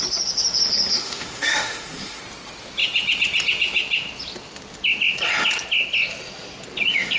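Songbirds singing: a high, fast trill of repeated notes at the start, then a lower rapid trill that comes three times. A couple of short scraping sounds fall in between, one of them about five and a half seconds in.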